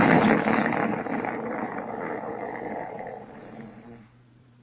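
A sleeping man snoring over a video-call connection: one long snore that starts suddenly, is loudest at first and fades out over about four seconds.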